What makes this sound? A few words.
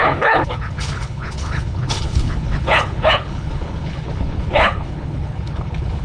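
dog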